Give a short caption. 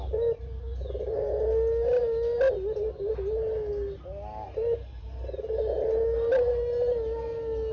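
Caged collared dove (puter) cooing in long held notes.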